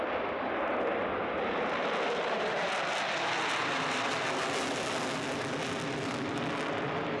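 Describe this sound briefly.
Formation of four Sukhoi Su-35S fighter jets flying overhead, a loud, steady jet engine noise.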